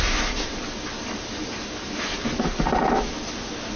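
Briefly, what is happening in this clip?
Steel tubes of an over-bed table frame clinking and knocking together as they are handled and fitted, in irregular clusters of clicks, clanks and taps.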